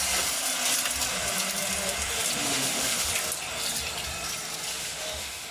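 Water gushing in a steady stream from the open end of a PVC pipe fed by an electric water pump, splashing onto the pump base and over hands; it eases off near the end.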